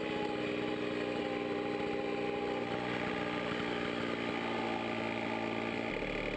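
Fan-cooled 70 cc two-stroke single engine of a Puch MS50 moped dropping back to a steady idle as the moped rolls to a stop, with a deeper hum joining about six seconds in. The engine is running hot, and that can be heard in its running.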